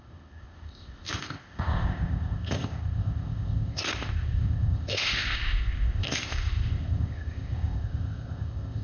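A whip cracking five times, single sharp cracks a little over a second apart. A steady low rumble sets in about one and a half seconds in.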